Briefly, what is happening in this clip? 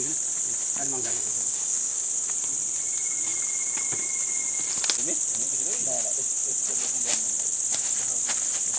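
A steady, high-pitched chorus of insects droning without a break.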